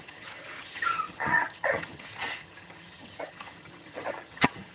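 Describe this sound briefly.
A litter of young bulldog puppies making scattered short yips and whimpers.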